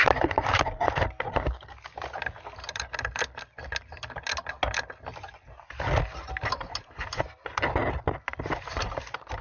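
Socket ratchet clicking in rapid runs as it is worked back and forth, tightening the mounting nuts of a new brake master cylinder, with brief pauses between runs.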